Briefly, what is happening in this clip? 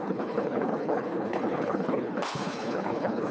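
Many fireworks going off at once across a city: a continuous dense crackle of overlapping distant bangs.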